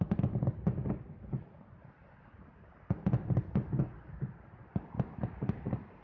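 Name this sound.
fireworks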